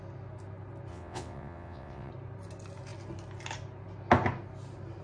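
A metal spoon clinking and scraping against glass as thick praliné paste is spooned from a glass jar into a glass bowl of pastry cream: a few soft clicks, then a sharp double clink about four seconds in.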